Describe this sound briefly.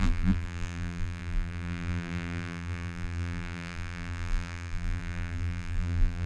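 Wind buffeting the microphone and water rushing and hissing along the hull of a Cal 40 sailboat sailing fast in strong wind.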